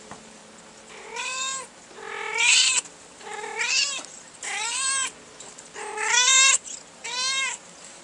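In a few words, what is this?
cat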